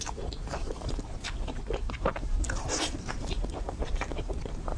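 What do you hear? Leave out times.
Soft glutinous rice cakes being bitten and chewed, with many short, wet mouth sounds and lip smacks throughout, over a steady low hum.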